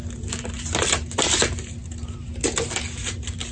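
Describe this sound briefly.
Paper instruction leaflet rustling and crinkling as it is unfolded and handled, in a few spells.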